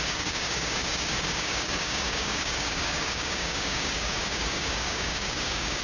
Domaine du Buttet, Le Bourget-du-Lac, France - Sous l'averse
A l'abri sous les feuillages, grosse averse, quelques coups de tonnerre.
France métropolitaine, France, 20 May